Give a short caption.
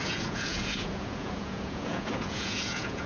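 Fine-tip pen scratching on paper as lines are drawn, in three spells of strokes.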